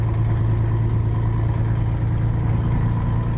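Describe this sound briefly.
P-51D Mustang's Packard Merlin V-12 engine running steadily, a loud deep drone.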